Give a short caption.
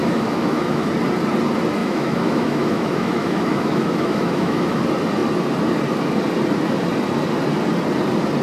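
Steady room noise: an even hiss and low hum that never changes, with no distinct sounds in it.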